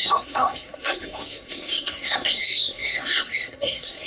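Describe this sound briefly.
Farm birds being let out of their pens: wings flapping, scattered sharp taps, and high chirping that comes and goes.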